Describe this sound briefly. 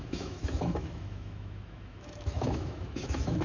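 Liquid and grain pouch packing machine running through its cycle.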